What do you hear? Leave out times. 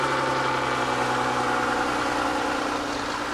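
A Tatra 813 8x8 trial truck's diesel engine labours under load as it crawls through deep mud, its revs rising and falling.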